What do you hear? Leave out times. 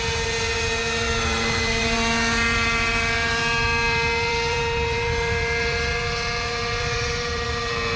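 Hirobo Falcon 555 model helicopter's OS MAX 45 FSR two-stroke glow engine and rotors running steadily in flight, a droning whine whose pitch shifts up and down as the helicopter moves about.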